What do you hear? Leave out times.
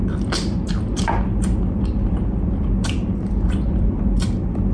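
A person chewing and eating saucy pork ribs and rice by hand, with many scattered short, sharp mouth and eating clicks over a low steady hum.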